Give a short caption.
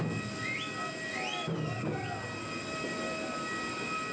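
Large Okinawan eisa drums struck in a few heavy, spaced beats.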